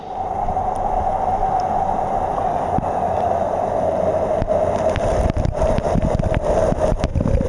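Steady rush of falling water spray in a wet, steamy hot-spring spot, with drops and splashes hitting the microphone in a dense patter of clicks and knocks from about four and a half seconds in.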